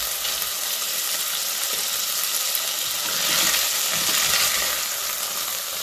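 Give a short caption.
Chicken breast pieces sizzling as they brown in hot oil in a stainless steel pot.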